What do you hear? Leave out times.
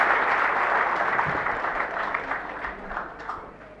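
Audience applauding.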